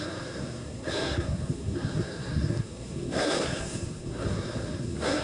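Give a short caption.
A person breathing heavily close to the microphone, faint.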